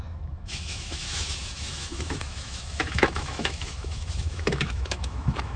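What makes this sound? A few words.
plastic bag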